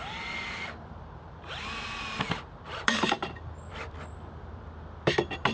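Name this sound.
drill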